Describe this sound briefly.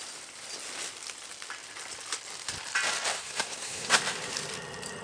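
Rustling and light clinks.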